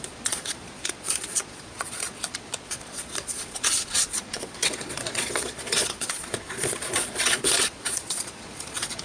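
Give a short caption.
Thin cardboard triangles handled and folded together by hand.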